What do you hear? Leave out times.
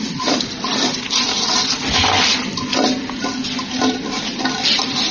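White rice being pushed by hand from a perforated aluminium strainer into a karahi of hot pulao liquid, the grains sizzling and pattering into the pan, with scraping and light clicks of metal on metal.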